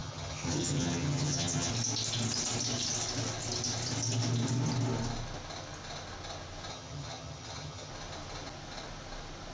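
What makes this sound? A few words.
running water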